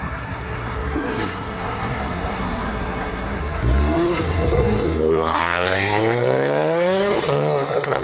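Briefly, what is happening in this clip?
Tuned, stage 2 Seat Leon Cupra ST with an upgraded TTH 650 turbo accelerating hard past at close range.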